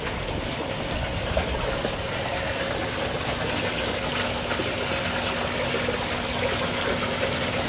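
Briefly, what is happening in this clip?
Steady rush of running water, growing a little louder over the stretch.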